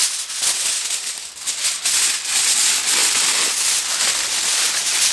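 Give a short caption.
Aluminium foil crinkling and rustling continuously as a sheet is laid out and folded around a foil-wrapped parcel.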